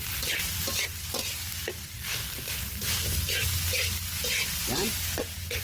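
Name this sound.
spatula and wok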